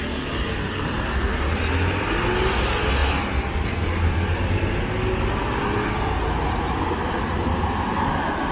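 Road traffic on a city street: a steady low rumble of engines and tyres, swelling to its loudest in the middle as vehicles pass close by and easing off towards the end.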